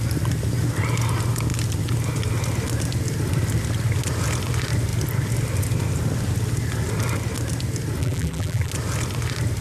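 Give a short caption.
Wood fire crackling, with irregular sharp pops and snaps, over a steady low hum.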